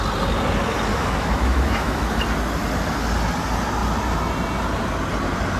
Soundscapes > Urban
ROUNDABOUT ALMASSORA SPAIN
This audio contains sounds that were recorded at a roundabout containing different kinds of vehicles in a small town in Spain called Almassora.
ROAD, AFTERNOON, MOTOCYCLES, TRAFFIC, CAR